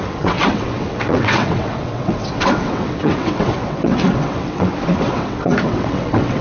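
Footsteps on narrow stone stairs: irregular, sharp steps, about one or two a second.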